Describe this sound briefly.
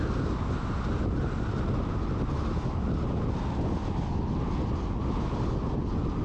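A car driving at road speed: a steady rush of tyre and wind noise.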